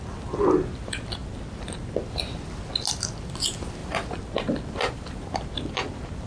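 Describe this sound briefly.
Close-miked eating: chewing and wet mouth and lip smacks with irregular sharp clicks as soft cream cake with fresh strawberries is eaten.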